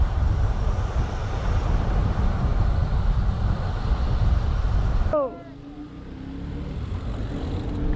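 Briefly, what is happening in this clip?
Wind buffeting the microphone of an action camera on a moving road bike, with tyre noise on the tarmac, as the rider rolls along in a group of cyclists.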